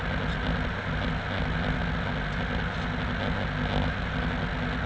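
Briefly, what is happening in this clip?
ATR 72-600's twin turboprop engines and propellers running steadily in flight, heard inside the cockpit as an even drone of low tones over a wash of airflow noise.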